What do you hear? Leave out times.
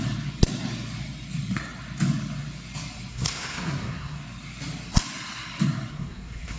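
Badminton smashes with a Yonex Nanoflare 170 Light strung with BG65 at 25 lb.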